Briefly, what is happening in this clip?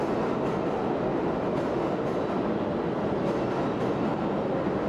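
Steel-wheeled 7 train subway cars pulling into an underground station and slowing alongside the platform: a steady, loud rumble and clatter of wheels on rail, with faint squealing tones now and then.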